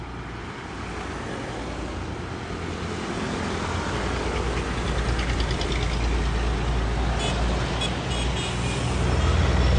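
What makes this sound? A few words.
truck engine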